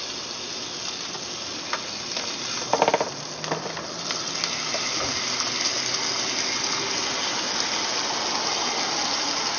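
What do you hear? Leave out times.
T-bone steak sizzling on a hot electric contact grill, a steady hiss.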